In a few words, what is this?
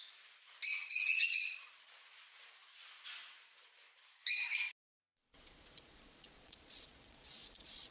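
lovebird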